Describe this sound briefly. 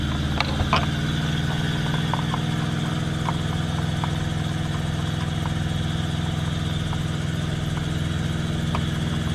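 Small helicopter's engine and main rotor heard from inside the cabin, running up to speed.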